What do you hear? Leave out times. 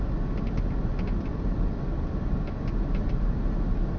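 Car engine idling, a steady low rumble heard from inside the stationary car.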